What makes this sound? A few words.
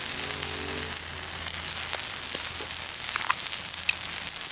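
sizzling food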